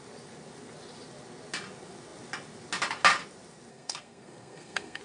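Chicken sizzling over a charcoal grill, a steady hiss with scattered sharp pops and clicks. The loudest cluster of pops comes about two and a half seconds in.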